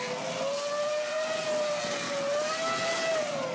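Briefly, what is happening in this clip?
Formula One car spinning donuts in its own tyre smoke: the engine is revved hard against wheelspin.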